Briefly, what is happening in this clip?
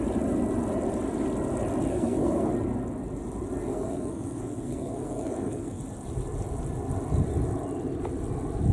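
Water falling steadily from a watering can's rose onto freshly planted bean plants and dry soil, watering them in.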